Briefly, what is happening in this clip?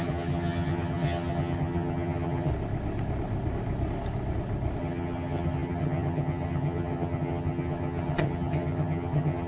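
Car diesel engine idling steadily on a cold start at a raised idle of about 1,300 rpm, heard from inside the cabin.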